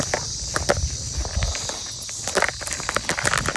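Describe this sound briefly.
Footsteps on grass, a run of irregular soft knocks, from someone walking while filming.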